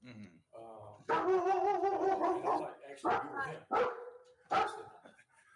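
A dog barking loudly: a long drawn-out bark about a second in, then short sharp barks roughly once a second.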